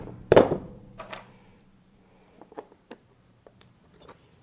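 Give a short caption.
Claw hammer tapping 3D-printed plastic Coanda wedge strips on an OSB board.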